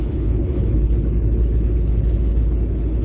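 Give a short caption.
Soviet Kometa hydrofoil's diesel engines running at low, slow-manoeuvring speed with the boat off its foils, a steady low rumble heard from inside the passenger cabin. Faint scattered clicks sound now and then over it.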